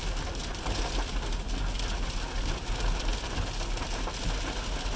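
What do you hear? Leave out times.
Car driving through rain, heard from inside the cabin: a steady wash of rain and wet-road noise over a constant low engine and road rumble.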